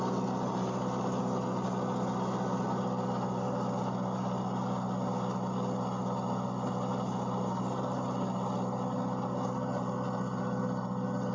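Kubota MU4501 tractor's four-cylinder diesel engine running steadily under load, driving a rotavator through the soil, with the churn of the tiller blades in the soil mixed in. The engine's pitch holds even, not dropping or rising.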